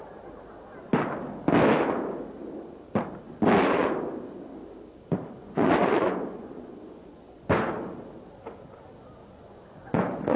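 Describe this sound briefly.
Traditional Maltese aerial firework shells bursting one after another.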